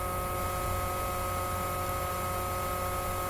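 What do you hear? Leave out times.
Steady electrical hum made of several fixed tones, over a faint even hiss, with no other sound.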